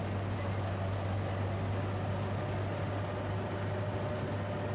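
Farm machine's engine running steadily with a constant low hum, heard from on board the machine.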